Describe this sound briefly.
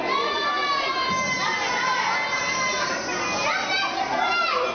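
Audience of many children shouting and calling out together at once, a loud, steady jumble of high voices with no single clear speaker.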